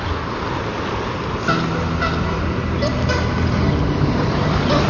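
Sea surf washing over rocks, joined about two seconds in by a steady low motor hum, with a few sharp clicks.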